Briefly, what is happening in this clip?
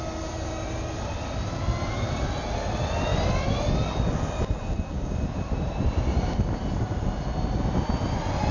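Harley-Davidson LiveWire electric motorcycle under way.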